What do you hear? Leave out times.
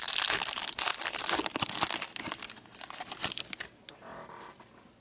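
Foil wrapper of a 2014-15 Upper Deck Masterpieces hockey card pack being torn open and crinkled by hand.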